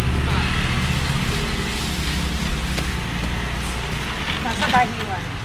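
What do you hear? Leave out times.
Outdoor market ambience: indistinct voices with a steady low rumble, broken by a few short clicks and knocks.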